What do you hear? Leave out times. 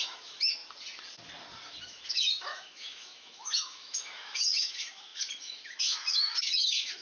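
Many birds chirping and squawking over one another in a dense, continuous chorus of short calls.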